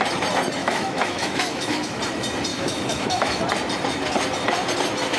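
Freight train's container wagons rolling past at close range, a steady clatter and rattle of wheels on the rails.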